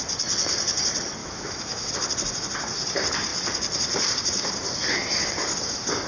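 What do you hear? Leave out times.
A felt-tip Sharpie permanent marker scribbling on a small painted stone, a scratchy rubbing in runs of quick back-and-forth strokes, with a few light knocks as the rock is handled.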